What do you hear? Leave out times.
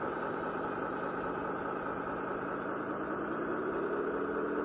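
Radio-controlled toy dump truck running with a steady engine-like drone.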